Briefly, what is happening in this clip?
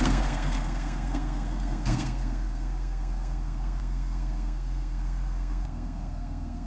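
A 2015 Suzuki GSX-S750's inline-four engine.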